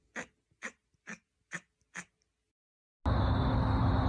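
A cat lying on a person's chest makes a run of short, sharp cough-like sounds, evenly spaced at about two a second, stopping a little over two seconds in. About three seconds in, a cut brings in a loud, steady hiss with a low hum.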